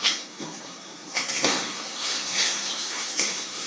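A spatula scraping and knocking against a steel kadai in a few short strokes, stirring spice powders into a frying onion-tomato mixture, over a steady hiss.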